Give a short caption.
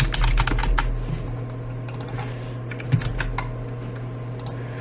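Computer keyboard typing: quick runs of keystrokes in three short bursts with pauses between, over a faint low hum.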